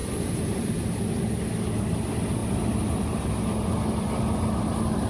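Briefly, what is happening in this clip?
New Holland CR8.90 combine harvesting corn, with a tracked tractor pulling a grain cart alongside: heavy diesel engines and machinery running at a steady, loud, even hum.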